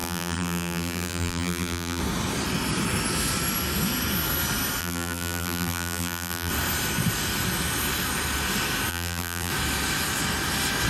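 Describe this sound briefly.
Radio-controlled helicopter flying, its motor and rotor whine held steady and climbing slowly in pitch.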